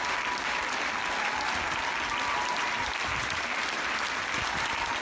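Spectators applauding, a dense steady clapping.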